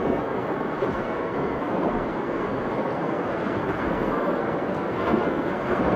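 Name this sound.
river rapids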